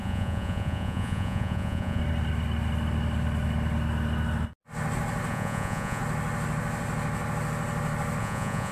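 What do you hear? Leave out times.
Ship's engine running with a steady low hum.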